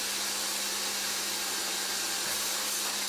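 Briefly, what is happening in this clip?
Electric stand mixer running steadily, its motor humming as it beats cake mixture until light and fluffy.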